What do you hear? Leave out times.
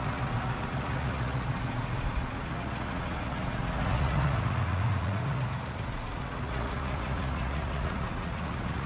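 Fendt tractor's diesel engine running steadily while it works a Stoll front loader stacking round bales.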